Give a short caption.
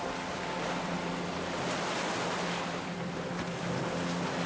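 Ocean surf washing in.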